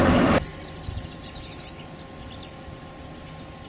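Loud, steady rumble and rattle of a gondola lift's running gear and station machinery as a cabin passes through the station. It cuts off abruptly under half a second in, leaving quiet open air with small birds chirping.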